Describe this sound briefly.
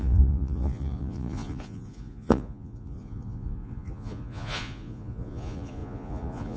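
Multimeter test leads being handled and plugged into the meter: a few scattered clicks and light knocks.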